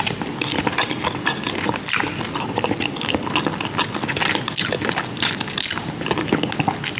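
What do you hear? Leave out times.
Close-miked chewing of fried fish: soft wet chewing with many irregular sharp mouth clicks and smacks.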